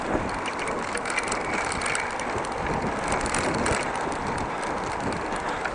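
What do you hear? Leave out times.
Bicycle riding at speed over brick paving: steady wind noise on the microphone mixed with tyre rumble and rattle, with a few sharp clicks.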